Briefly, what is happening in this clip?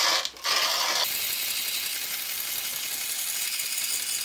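Stanley No. 8 plane blade, clamped in a jig, being ground on a wet, treadle-driven sandstone wheel.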